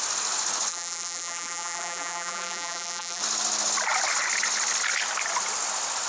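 Steady high, fast-pulsing chirr of insects. About three and a half to five seconds in, a short burst of water splashing comes as a frog leaps out of the water at an egg-laying emperor dragonfly.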